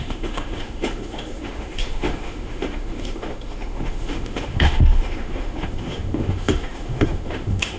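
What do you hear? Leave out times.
People eating at close range: chewing and biting with many small irregular clicks from chopsticks and spoons on dishes.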